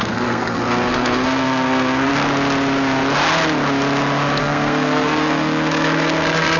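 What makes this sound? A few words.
car engine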